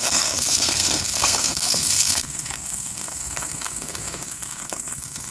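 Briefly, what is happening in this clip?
Wood fire crackling and popping in a fire pit, with scattered sharp pops over a hiss.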